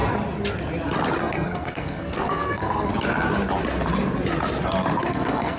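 Pickleball court ambience: indistinct voices of players talking and a few scattered sharp knocks.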